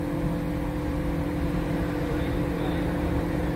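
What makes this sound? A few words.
traffic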